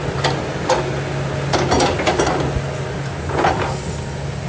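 Kobelco excavator's diesel engine running steadily under work, with several sharp metallic clanks and brief squeals from the digging gear, the loudest about two seconds in and again past three and a half seconds.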